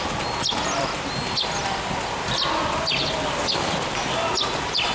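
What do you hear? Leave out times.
Horse walking on a sand arena.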